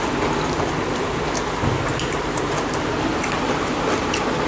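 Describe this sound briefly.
Close-miked eating by hand: chewing with many small, scattered clicks and crunches of rice and curry, over steady background noise.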